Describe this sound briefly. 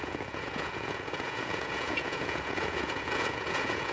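Magnus Mystic Mind 200-gram firework fountain burning.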